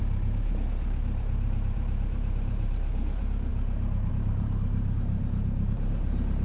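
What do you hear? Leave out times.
A 26-foot Shamrock fishing boat's engine running at idle, a steady low drone, as the boat moves slowly out of its slip.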